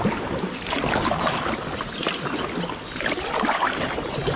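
Double-bladed kayak paddle strokes in canal water: a run of irregular small splashes and drips.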